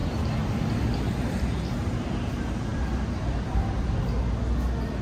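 Steady low engine rumble with a busy background hum.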